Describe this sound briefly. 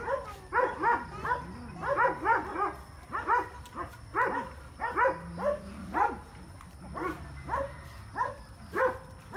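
Farm animals calling: a fast run of short, repeated calls.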